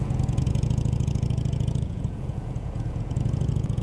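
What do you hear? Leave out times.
Sport motorcycle engine running under way, heard from the rider's seat.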